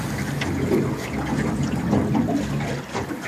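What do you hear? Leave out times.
River water lapping and gurgling against a metal boat hull as the boat moves on the current.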